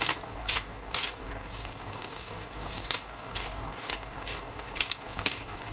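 Spice mill being twisted over a pan of simmering curry, a quick run of short gritty grinding crunches, a few each second, over the soft bubbling of the sauce.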